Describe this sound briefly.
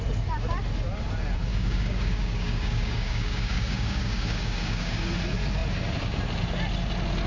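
Engines of classic cars and hot rods rumbling steadily as they drive slowly past at low speed, with the murmur of people talking in the background.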